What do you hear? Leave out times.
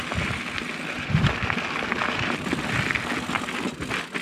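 Mountain bike rolling fast over a loose gravel and rock singletrack: tyres crunching on the dirt and the bike rattling.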